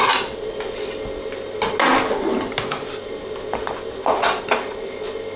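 Chef's knife cutting through raw turnip and knocking on a plastic cutting board: a few separate chops, the loudest about two seconds in, then several lighter taps a little after four seconds.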